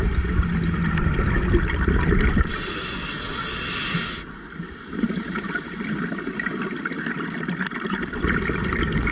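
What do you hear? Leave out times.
Scuba diver breathing through a regulator underwater.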